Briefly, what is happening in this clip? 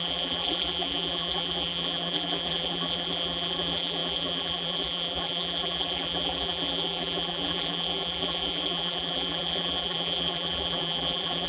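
Late-summer insect chorus: a steady, unbroken high-pitched trilling from many insects together.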